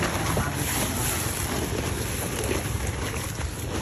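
Wind rumbling on the microphone over a steady outdoor background, with no distinct events standing out.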